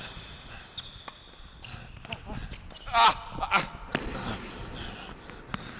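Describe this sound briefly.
A tennis rally played with Wilson Clash V2 racquets: repeated racquet strikes and ball bounces on an indoor hard court, with footfalls and shoe squeaks, all echoing in a large hall.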